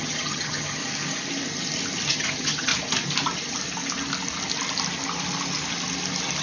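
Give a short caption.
Water running from bathroom sink taps into the basin, with a husky puppy splashing in it.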